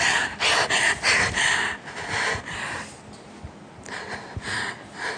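A woman's acted sobbing, loud gasping breaths in quick succession that die down about two seconds in.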